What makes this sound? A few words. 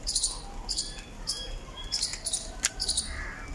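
birds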